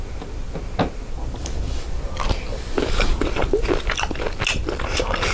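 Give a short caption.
A person chewing and biting cooked jumbo shrimp close to the microphone.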